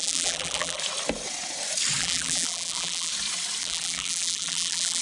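Tap water running into a stainless steel sink and splashing over a paintbrush and a plastic paint palette being rinsed under it, with a single sharp knock about a second in.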